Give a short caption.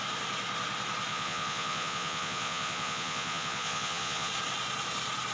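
Large sawmill band saw running steadily, a constant machine drone with a steady high tone over it.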